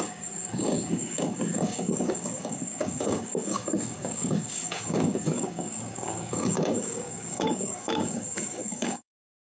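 Cloth wiping and hands handling a refrigerator's inner back panel: rubbing with irregular knocks and clicks, a few sharper ones after about five seconds, over a faint steady high whine. The sound cuts off abruptly a little after nine seconds.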